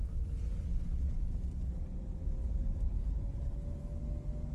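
Car driving along a road, heard from inside the cabin: a steady low rumble of engine and tyres, with a faint steady whine above it.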